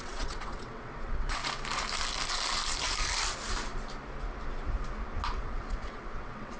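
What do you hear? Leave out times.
Plastic-foil wrappers of Panini Mosaic football card packs being torn open and crinkled in the hands: irregular crackles and rips.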